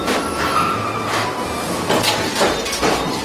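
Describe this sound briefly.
Automated tandem line of eccentric stamping presses running.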